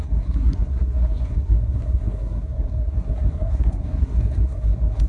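Inside a vehicle driving on a gravel road: a loud, steady low rumble of engine and tyres on gravel, with a faint steady whine that slowly rises in pitch.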